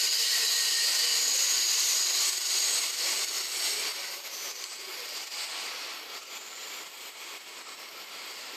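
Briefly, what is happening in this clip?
JR West 227 series electric train passing, its VVVF inverter whine rising slowly in pitch as it picks up speed, with high-pitched steel wheel-on-rail noise over it.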